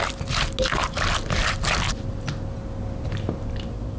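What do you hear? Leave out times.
Wooden spatula stirring and scraping chili-seasoned raw crab through a glass mixing bowl, with many short clinks and scrapes against the glass.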